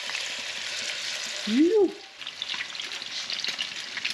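Tusk fish fillets sizzling and crackling as they fry in hot oil in a frying pan, a second fillet just laid into the oil. About two seconds in there is a short voice sound that rises then falls in pitch.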